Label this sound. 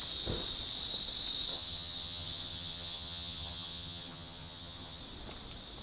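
insects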